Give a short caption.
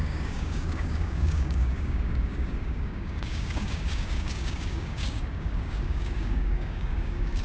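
Low rumble of wind and handling on the phone's microphone.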